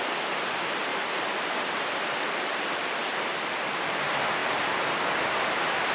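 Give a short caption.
A river's flowing water, a steady even rush with no breaks.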